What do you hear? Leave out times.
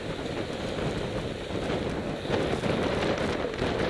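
Wind buffeting the microphone of a camera riding on a moving road bicycle, mixed with road and tyre noise: a steady, dense rush with frequent small crackles.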